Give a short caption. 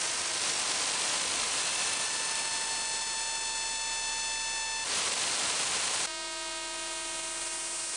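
Shortwave signal on 28.6 MHz demodulated in upper sideband by a software-defined radio.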